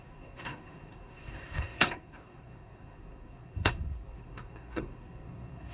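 Clicks and knocks at a Sony VAIO desktop's disc drive as a CD is loaded: a low thump at the start, then four sharp clicks a second or so apart, the loudest about two seconds in. A low steady hum comes up near the end.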